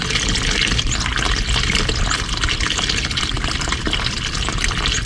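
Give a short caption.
Water running steadily in a small garden stream fed from a pond: an even trickling and splashing.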